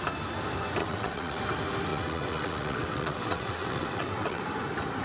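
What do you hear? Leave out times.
A Ravenglass and Eskdale Railway train running on its 15-inch gauge track: a steady rumble with irregular sharp clicks.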